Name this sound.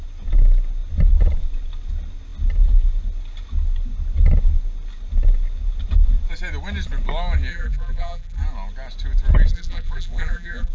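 wind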